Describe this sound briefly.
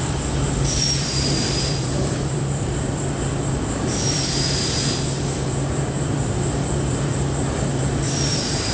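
Steady machinery hum with a faint high whine.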